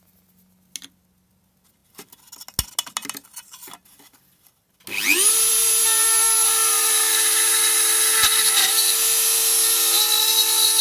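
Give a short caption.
Dremel rotary tool with a routing bit cutting a PCB.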